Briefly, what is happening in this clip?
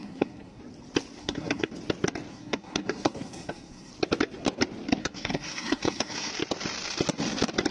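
Fireworks display: rapid crackling and popping of bursting shells in dense volleys.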